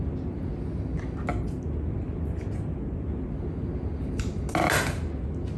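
A few faint clicks of kitchen things being handled on a countertop, then a short, sharp clatter about four and a half seconds in, like dishes or hard plastic knocking together.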